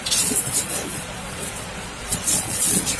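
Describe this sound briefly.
A knife slicing through a crisp deep-fried salted-egg fried egg on a wooden chopping block.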